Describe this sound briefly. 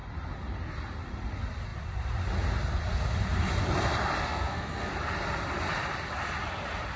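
Boeing 787 jet engines roaring as the airliner rolls out on the runway just after touchdown.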